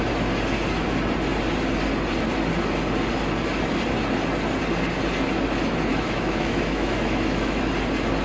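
Washing machine running its spin cycle: a steady, even noise with a low hum that does not change.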